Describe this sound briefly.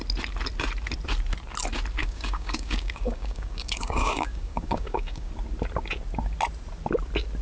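Close-miked chewing of bread, with irregular crunching and wet mouth clicks.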